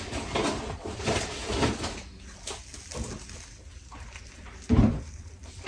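Plastic spatula scraping and tapping around the edge of a pancake in a nonstick frying pan, in short irregular strokes, with a dull knock about four and a half seconds in.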